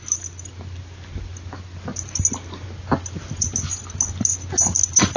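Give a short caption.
Chihuahua and kitten play-wrestling on a fabric bedspread: irregular scuffling and scratching, with short bursts of the dog's play sounds.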